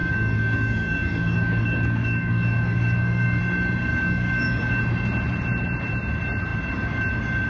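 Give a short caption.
Intermodal freight train's flatcars loaded with truck trailers rolling past: a steady rumble and rattle of wheels on rail.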